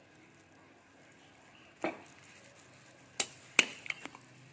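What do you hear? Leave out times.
Metal ladle knocking and clinking against a steel pot and a ceramic bowl while soup is ladled out.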